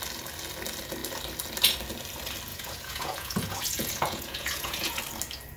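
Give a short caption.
Water pouring in a steady stream from an electric kettle into a pot of potato and tomato stew, splashing into the liquid.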